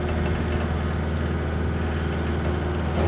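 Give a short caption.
John Deere 333E compact track loader's diesel engine running.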